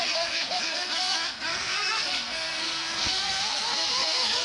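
Nitro-powered 1/8-scale RC buggies, a Losi and a Kyosho Inferno MP9, their small glow-fuel two-stroke engines whining as they are driven around the track. The pitch rises and falls quickly as the throttle is blipped, and the engines overlap. The whine gets a little louder about four seconds in.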